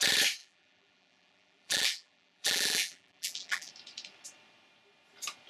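3D-printed FGC-6FA open-bolt gas blowback airsoft gun firing three short bursts of sharp gas shots, the last burst the longest, followed by a few lighter clicks. It is in its high-power setup: a stiff main spring with an extra short spring behind it.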